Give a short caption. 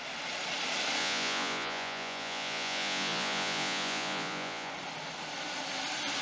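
Former Deutsche Reichsbahn double-deck coaches of a regional train hauled by a DB class 143 electric locomotive rolling past along the platform: steady wheel and rail noise.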